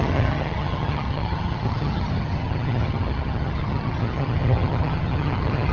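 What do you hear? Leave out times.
Busy city street.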